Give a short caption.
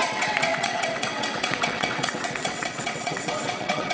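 Basketball game in an echoing gym: many voices calling out over one another, with a basketball bouncing on the hardwood floor.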